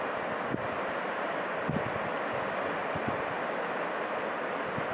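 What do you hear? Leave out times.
Steady rushing of water from Raven Cliff Falls, a tall cascading waterfall.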